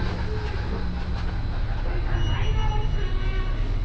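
Steady low hum of a corridor's background noise. From a little past halfway, a faint ringing tone made of several pitches sounds for about a second and a half.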